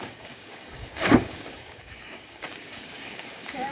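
Dry sugarcane stalks and leaves rustling and knocking as they are handled, with one short, louder crash about a second in.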